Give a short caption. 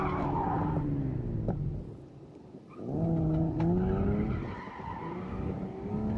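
BMW E36 engine revving hard, its pitch climbing and dropping again and again as the car is thrown through a tyre-marked course, with tyres squealing as it slides.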